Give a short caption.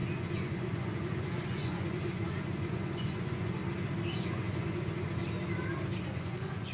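Caged lovebird giving short, scattered high chirps.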